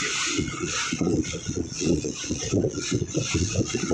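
Wind buffeting the microphone on the open deck of a moving river launch, in uneven gusts over a steady high hiss.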